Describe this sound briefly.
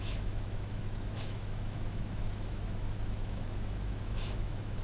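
Computer mouse clicking.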